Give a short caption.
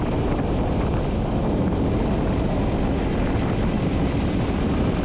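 Outboard motor driving a motorboat at speed, its steady hum carried over strong wind on the microphone and rushing water from the wake.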